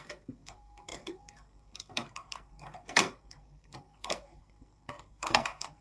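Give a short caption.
Irregular light clicks and ticks from the needles of a domestic knitting machine as stitches are moved by hand so there is one stitch per needle, leaving empty needles to form an eyelet row.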